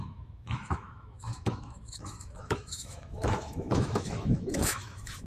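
A basketball dribbled on a hardwood gym floor: a string of irregular, sharp bounces with footsteps, during one-on-one play.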